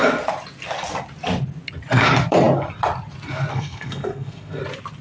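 Footsteps scuffing and crunching over a debris-strewn floor, with two louder crunching knocks a little over one and a half seconds in.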